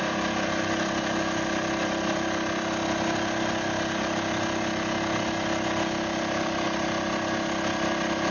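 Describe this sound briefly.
Heavy diesel engines running steadily.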